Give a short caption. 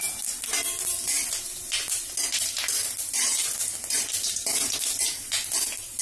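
Whole spices (bay leaves, dried red chilli, cinnamon, cardamom and cumin seeds) sizzling in hot mustard oil in a metal kadai, tempered for a curry. A flat metal spatula scrapes and stirs them against the pan many times over.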